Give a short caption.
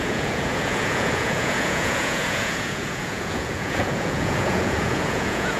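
Ocean surf breaking and washing through the shallows, a steady rushing noise, with wind on the microphone.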